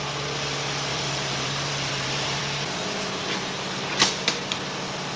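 Refrigerated delivery truck running with a steady low hum that shifts in pitch about three seconds in. Near the end come two sharp metallic clacks as the truck's cargo door latch is worked.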